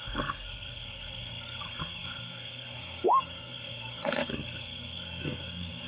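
Near quiet with a faint steady hiss, broken by one short rising chirp about two and a half seconds in and a single click about a second later.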